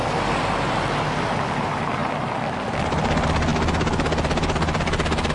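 Helicopter flying, a steady rushing noise that grows louder about two and a half seconds in, where a fast, even rotor beat comes in.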